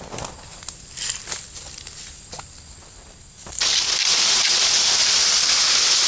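Steady high-pitched drone of insects in the undergrowth, then about three and a half seconds in, rustling and crunching in dry leaf and pine-needle litter with a sharp scrape or snap about a second later.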